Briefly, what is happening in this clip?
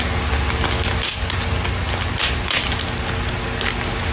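Clear plastic sleeve being opened and handled: four sharp crackles of the film and its adhesive flap.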